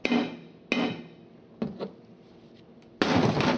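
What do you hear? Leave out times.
A sledgehammer striking the plastic cabinet of a Pelco CRT monitor, about a dozen loud blows at irregular intervals, some in quick runs, with clattering after several of them.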